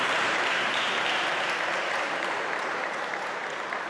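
Audience applauding in a dense, steady burst that sets in just before and slowly eases off toward the end.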